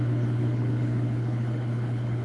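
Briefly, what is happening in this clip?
Penn Zephyr ceiling exhaust fan running with a steady low buzz over the rush of its airflow; the buzz is the fan's buzzy condition.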